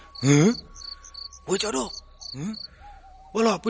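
Cricket-like insect chirping in short, high, repeated pulses, the night-time ambience under a spoken story.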